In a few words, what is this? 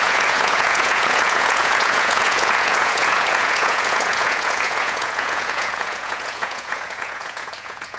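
applause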